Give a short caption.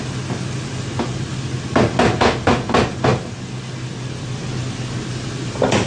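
Wooden spoon stirring corn kernels in a nonstick skillet, with light scrapes and taps on the pan over a steady sizzle of the frying corn.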